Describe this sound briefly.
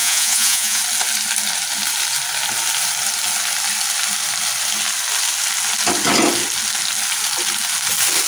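Shredded jackfruit rind and grated coconut sizzling steadily as they fry in an aluminium pan, with faint scrapes and ticks from being mixed and stirred.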